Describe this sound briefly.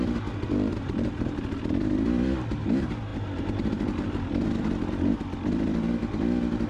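KTM 300 XC-W 300 cc two-stroke dirt bike engine working at low trail speed, its pitch rising and falling over and over as the throttle is blipped on and off.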